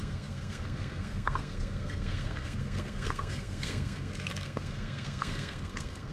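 Shiba Inu dogs moving about on asphalt and being petted: light scattered ticks of claws and rustles of fur and handling, over a steady low hum.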